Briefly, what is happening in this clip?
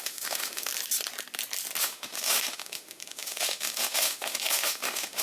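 Baseball card pack wrapper crinkling as it is torn open.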